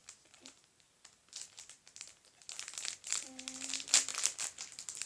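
Crinkling and rustling of craft materials being handled, starting about one and a half seconds in as a scatter of crackles and growing busier toward the end.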